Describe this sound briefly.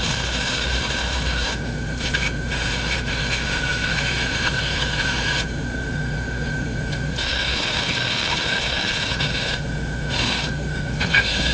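A bench grinder's wire wheel runs with a steady motor hum and whine while scrubbing dirt and belt corrosion off the aluminum sheaves of an Arctic Cat roller secondary clutch.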